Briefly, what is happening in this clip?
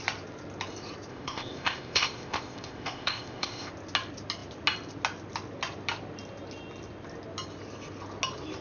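Metal spoon stirring soaked sago pearls and curd in a stainless steel bowl, with many quick, irregular clinks and scrapes against the bowl.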